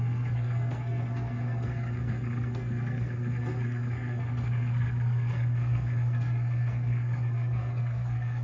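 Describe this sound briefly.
Homemade quail plucker running empty: an old garage door opener motor spinning a plate of rubber plucker fingers in a plastic 5-gallon bucket, giving a steady low hum.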